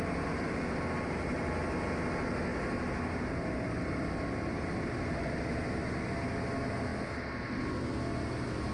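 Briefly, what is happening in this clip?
Loud, steady din of a cargo ship's diesel engine-room machinery running, with no break except one brief dip late on.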